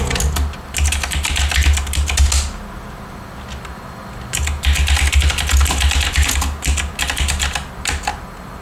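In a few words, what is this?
keyboard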